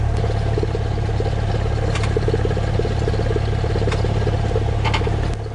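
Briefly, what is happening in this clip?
Cessna 172S's four-cylinder Lycoming IO-360 engine and propeller running at taxi power, a steady low drone heard inside the cockpit, with a few faint clicks.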